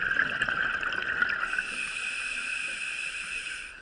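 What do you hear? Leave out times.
Scuba diver breathing through a regulator, heard underwater through a camera housing.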